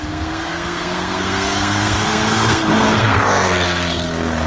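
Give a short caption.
A 1995 BMW 540i's 4.0-litre M60B40 V8, straight-piped from the catalytic converters back, accelerating toward the listener with its pitch climbing.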